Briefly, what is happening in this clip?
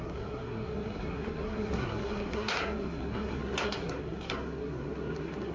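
Bobcat E20 mini excavator's diesel engine running steadily.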